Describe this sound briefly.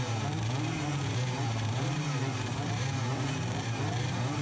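Small two-stroke moped engines running and revving, several at once, their pitch rising and falling.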